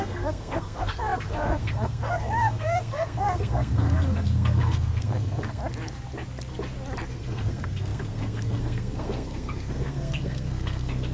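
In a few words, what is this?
puppy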